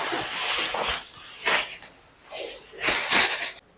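Cloth rustling: a long length of thin saree fabric being handled and shaken out, making a run of soft swishes.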